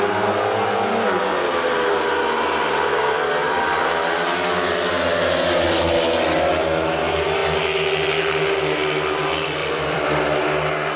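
Several speedway motorcycles racing, their engine notes rising and falling as they accelerate and back off, loudest about five and a half to six and a half seconds in.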